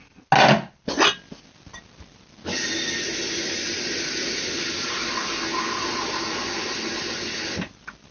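A few brief knocks as a cooking pot and its lid are handled, then a kitchen tap running steadily into the pot for about five seconds to fill it with water, shut off abruptly.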